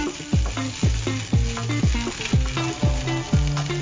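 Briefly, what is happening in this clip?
Dairy Creme margarine sizzling as it melts in a hot nonstick frying pan while a utensil stirs and spreads it around, with a few sharp taps and scrapes against the pan.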